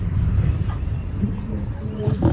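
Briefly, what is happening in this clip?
Male lion giving low, rumbling grunts, calling to the pride.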